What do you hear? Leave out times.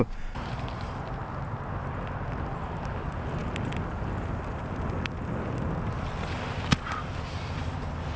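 Someone blowing on smouldering tinder to coax it into flame: a steady breathy rush, with a few sharp snaps.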